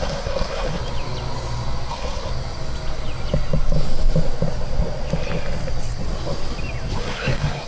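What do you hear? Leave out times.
A chorus of insects giving a steady high-pitched buzz, over an uneven low rumble.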